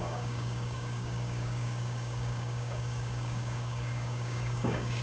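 Steady low hum and hiss of a quiet room, with one short sharp click about four and a half seconds in.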